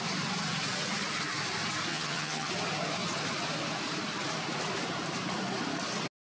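Steady outdoor background noise, an even hiss with a few faint clicks, broken by a half-second gap of silence near the end.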